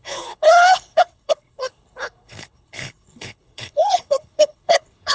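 A person laughing in a stifled, exaggerated way: a string of short bursts, about three a second, some breathy and some high and squeaky, with the pitch jumping up and down.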